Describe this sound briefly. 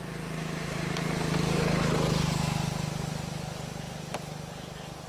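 A motor vehicle driving past.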